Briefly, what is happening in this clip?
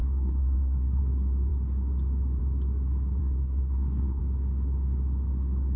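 Steady low rumble and hum inside the cabin of a Boeing 737 MAX 8 on the ground, with its CFM LEAP-1B engines running at idle, plus a few faint ticks.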